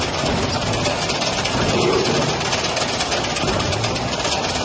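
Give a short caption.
Lubricant-oil filling line and its chain conveyor running with a steady mechanical hum, carrying plastic jerrycans.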